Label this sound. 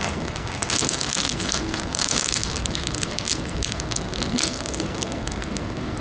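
pastry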